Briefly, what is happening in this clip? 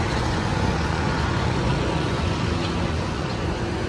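Street traffic ambience.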